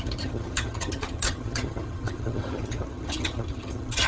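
A metal bus bar clicking and tapping against the threaded terminal studs of LiFePO4 cells as it is fitted over them: a few light, scattered clicks over a faint steady hum. The cells have just been squeezed close enough for the bar to fit.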